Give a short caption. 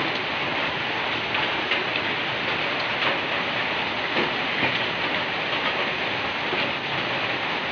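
Steady rain falling on a corrugated zinc roof, with scattered louder drops and ticks.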